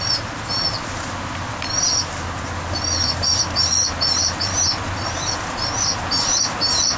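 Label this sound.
pigeon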